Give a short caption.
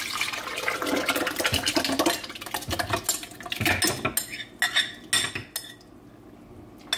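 Soaked oats and water being poured into a glass blender jar.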